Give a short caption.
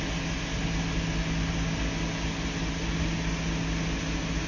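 Steady mechanical hum with a constant low tone that does not change.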